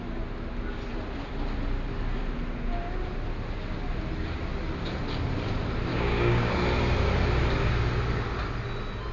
中山區晴光里, Taipei City - Walking in the alley
Walking in the alley, Environmental Noise, Site noise
Sony PCM D50+ Soundman OKM II
Taipei City, Taiwan, 27 April 2014, 10:58